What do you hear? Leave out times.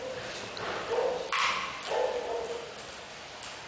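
Czechoslovakian wolfdog puppies playing, giving several short whines and yips. Thin clicks and two sharp knocks come through.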